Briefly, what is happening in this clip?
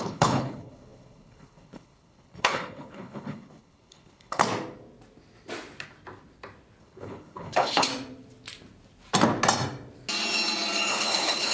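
Irregular strokes and knocks of hand work on a wooden board.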